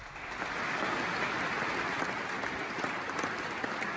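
Church congregation applauding: dense, steady clapping from many hands that builds up over the first second.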